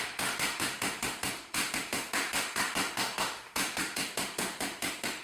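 Wooden rolling pin repeatedly banging on cold butter wrapped in parchment paper on a granite counter, a rapid, even run of sharp knocks about five a second with two brief breaks. The cold butter is being pounded to soften and flatten it into the butter block for laminating croissant dough.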